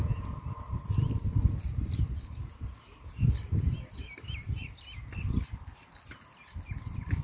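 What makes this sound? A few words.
wind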